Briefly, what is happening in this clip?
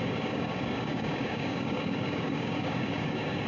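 Pressurised paraffin blowlamp burning, its vaporised paraffin jet making a steady row that does not change.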